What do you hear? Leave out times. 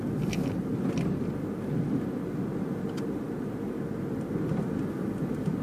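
Car engine and road noise heard from inside the cabin while driving, a steady low rumble.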